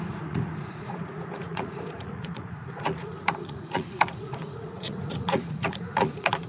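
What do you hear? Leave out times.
Hand screwdriver driving a screw into a keyless RV door handle.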